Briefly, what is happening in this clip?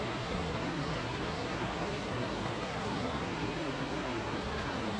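Steady rushing roar of a high waterfall, an even, unbroken wash of noise that starts a moment in.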